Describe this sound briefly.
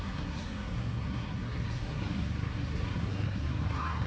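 Steady low rumble of street traffic.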